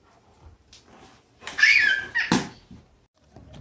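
A young child's short high-pitched squeal, bending up and down for about half a second around the middle, followed at once by a sharp thump.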